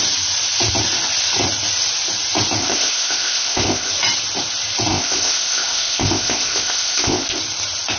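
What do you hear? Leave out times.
Chopped onions frying gently in oil in a pan with a steady sizzle, while a metal spatula stirs and scrapes them in quick repeated strokes. A few louder clicks and knocks of the spatula on the pan come in the later part.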